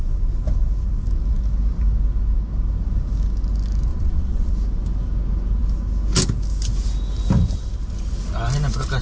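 Steady low rumble of a car's engine and road noise heard inside the cabin, with a sharp click about six seconds in and a fainter one a second later.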